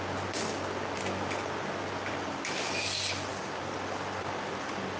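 Marker pen scraping across a cardboard sheet: a short stroke right at the start and a longer one a little past two and a half seconds in, with one sharp tap about half a second in.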